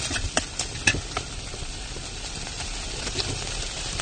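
A spoon stirring steamed chicken pieces in a metal kadai, with a few light clicks and scrapes against the pan in the first second or so. Then a faint steady sizzle as the leftover water cooks off.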